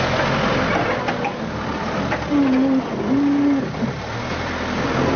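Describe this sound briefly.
An engine idling with a steady low hum.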